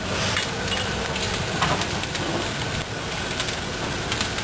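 Fire burning in a Ford F-150 pickup's engine bay: a steady rushing noise with scattered crackling pops, the sharpest just at the start and another about two seconds in.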